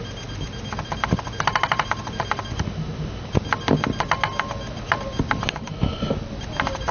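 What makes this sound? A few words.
clicking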